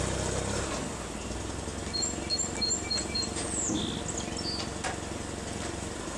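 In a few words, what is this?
forklift engine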